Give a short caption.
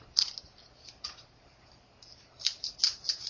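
Foil trading-card booster pack crinkling and crackling as it is handled and cut open with scissors, in quick clusters of sharp crackles.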